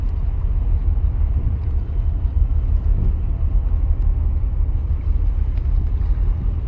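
Wind buffeting the microphone in a steady low rumble, with sea water washing around the concrete breakwater blocks.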